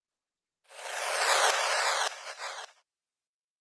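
A transition effect built from a time-stretched crash cymbal, run through bit reduction, auto-pan, reverb and delay with its low end cut. It swells in about a second in, with falling tones running through it, and dies away in a few delay repeats just before the three-second mark.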